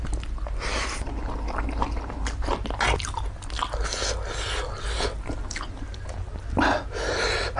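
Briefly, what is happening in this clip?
Close-miked eating of spicy black bean noodles: wet chewing and mouth clicks.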